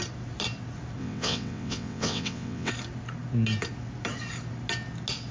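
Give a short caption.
A utensil scraping and clacking against a frying pan as rice, vegetables and chicken breast are stirred and mixed over the heat, with a faint sizzle and a steady low hum.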